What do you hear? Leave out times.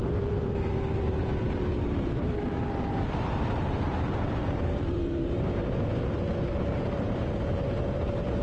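Aprilia RSV4 sportbike's V4 engine under way at speed, its pitch rising and falling with the throttle and shifts, over heavy wind rush on the microphone.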